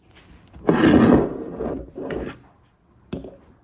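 Handling noise of a square glass bottle of shimmering body oil being moved on a wooden tabletop: a loud scrape and rub about a second in, a shorter one after it, then two sharp clicks near the end.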